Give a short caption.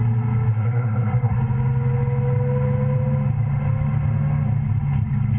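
Engine of a Mighty Truck class race truck running under way, picked up close from a hood-mounted camera. It holds a steady low note.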